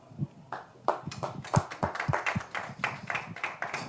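Scattered clapping from a small audience, starting about a second in and running on irregularly, as one speaker finishes his point.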